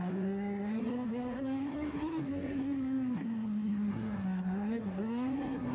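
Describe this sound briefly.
Motorcycle engine of a lightweight Legend race car, heard from inside its cockpit, revving up and falling back again and again as it is driven hard around a tight course. It is not running right on this lap: the driver suspects it is running rich or lean, which he puts down to carburettor jets clogged by ethanol-fouled fuel.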